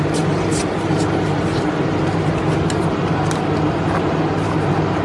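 Steady room hum with a few faint, scattered soft clicks of trading cards being handled and flipped.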